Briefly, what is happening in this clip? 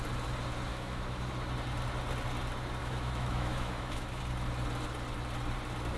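Nissan Diesel PF6TB diesel engine of a Tadano GT550E truck crane running on the road, heard from inside the closed cab.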